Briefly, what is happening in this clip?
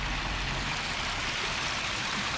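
Small public fountain splashing steadily, water from its jets and spouts falling into a shallow stone basin, with a low rumble underneath.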